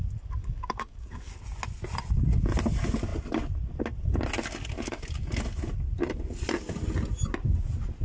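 A piece of edible chalk crunching as it is bitten and chewed, with paper wrapping rustling and scattered sharp clicks. A low wind rumble on the microphone runs underneath.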